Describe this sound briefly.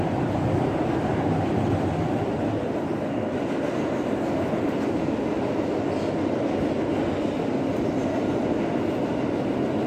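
New York City subway car on the L line running along the track, heard from inside the car: a steady, loud rumble of wheels on rails with a few faint clicks.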